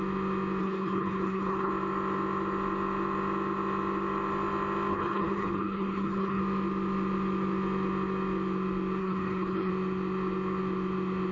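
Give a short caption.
Motorcycle engine running at a steady highway cruise, heard from the rider's seat.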